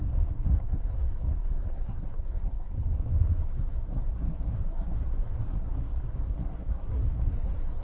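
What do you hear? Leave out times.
Higer coach on the move: a steady low rumble of engine and road noise.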